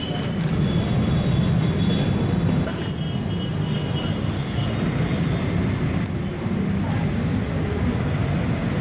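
Steady outdoor roadside background noise: a loud low rumble like traffic, with a few faint high tones in the first half.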